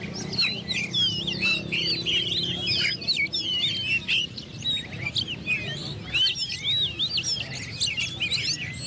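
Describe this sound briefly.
Oriental magpie-robin singing: a fast, unbroken stream of varied chirps, trills and whistles.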